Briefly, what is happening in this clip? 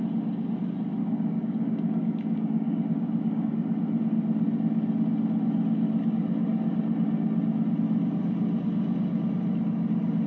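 Two GE diesel-electric freight locomotives, a CP ES44AC and an AC4400CW, run as they approach.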